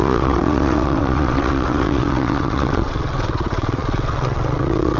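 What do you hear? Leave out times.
Off-road motorcycle engine being ridden hard on a trail, the revs rising and falling over and over as the rider works the throttle and gears.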